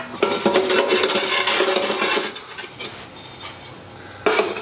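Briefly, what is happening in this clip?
Firebrick lining blocks scraping and clattering against the steel shell of a homemade propane forge as they are pushed and fitted into place.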